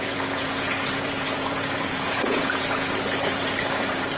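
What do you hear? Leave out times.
Swimming-pool water running and trickling steadily over a constant low hum.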